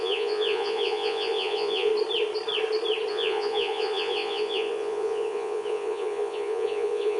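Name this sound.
bird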